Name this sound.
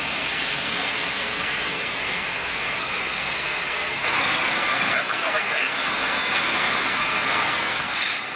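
fire truck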